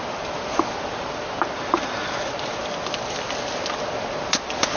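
Wood fire in a Bushbox Ti twig stove crackling: a few sharp pops over a faint steady hiss, the loudest pair about four and a half seconds in.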